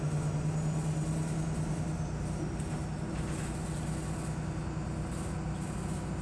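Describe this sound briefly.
VDL SB200 Wright Pulsar single-deck bus running, heard from inside the saloon.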